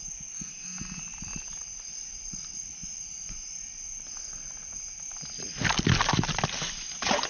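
Night insects chirring steadily at a high pitch. About five and a half seconds in, a burst of scraping and knocks, the loudest sound, with a shorter one near the end, as a hooked turtle is held down under a boot.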